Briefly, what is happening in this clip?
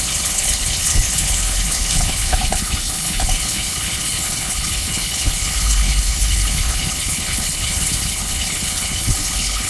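Bathroom tap running steadily into the sink, with soft low bumps now and then.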